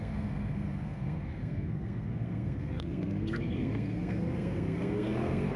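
Motorcycle engines accelerating away, the engine note rising steadily in pitch over the second half. Two short sharp clicks about three seconds in.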